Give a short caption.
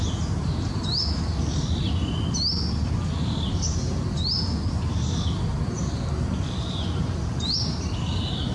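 Small birds chirping.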